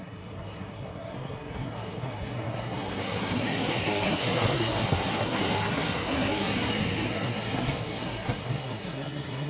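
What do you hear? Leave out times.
Class 153 single-car diesel multiple unit arriving along the platform.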